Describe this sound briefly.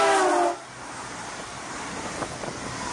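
Irish Rail 22000 Class InterCity diesel railcar running through the station at speed.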